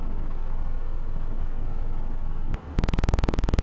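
Computer tone generator playing a 20 Hz triangle wave as a low, steady buzz. A little under two and a half seconds in it cuts off with a click and a 20 Hz sawtooth wave starts: a harsher, rattling buzz of about twenty clicks a second that sounds like a tractor.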